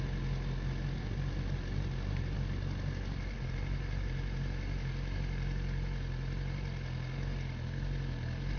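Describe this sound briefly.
Sport motorcycle engine running as the bike rolls slowly along.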